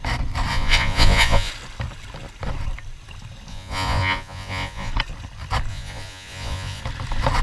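Drift boat on a moving river: water sloshing against the hull over a steady low rumble, with a few sharp knocks, the loudest cluster about half a second in and another near the end.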